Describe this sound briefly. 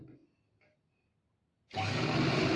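Chauhan sewing machine stitching a seam.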